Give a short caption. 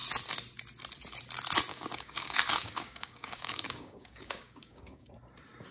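Trading-card pack wrapper crinkling and tearing as a 2020 Donruss football pack is opened and the cards are pulled out.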